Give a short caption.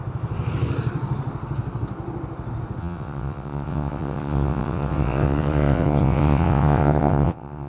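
Motorcycle engine idling, growing somewhat louder.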